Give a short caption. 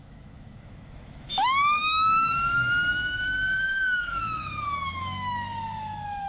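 Volvo FL280 fire engine's siren sounding a wail.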